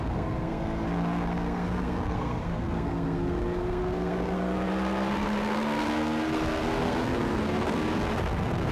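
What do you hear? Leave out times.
Aprilia Tuono V4R's V4 engine heard from the rider's seat under hard acceleration.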